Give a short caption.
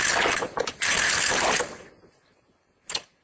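Knitting machine carriage pushed across a double needle bed, knitting rows.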